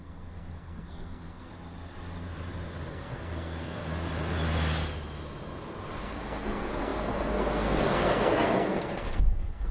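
A motor vehicle on the road close by. Its low engine hum is followed by engine and tyre noise that swells to a peak near the end and then falls away sharply.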